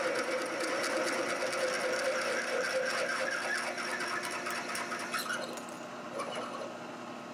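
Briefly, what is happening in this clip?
A large twist drill in a milling machine, run in low gear with cutting oil, drilling out an existing hole to a larger size. It makes a loud, high, rapidly pulsing cutting sound over a steady hum from the mill's motor and gearing.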